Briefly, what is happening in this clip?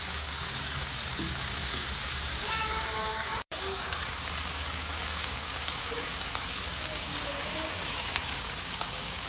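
Chopped shallots, garlic and tomato frying in oil in a non-stick wok, a steady sizzle as they are stirred with a plastic spatula.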